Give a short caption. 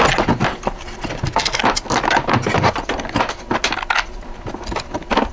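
Hard plastic and metal parts of a Torqeedo throttle and its extension arm being handled and fitted together on a bench: a run of irregular clicks, taps and light clinks.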